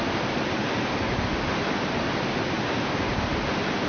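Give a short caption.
Barnafoss waterfall: a steady rush of falling water, an even, dense noise with no pitch that slowly grows louder.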